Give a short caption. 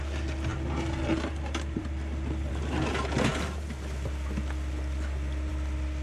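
1990 Yanmar B50 mini excavator's diesel engine running steadily under hydraulic load as the steel bucket works the muddy ditch. There are scattered knocks.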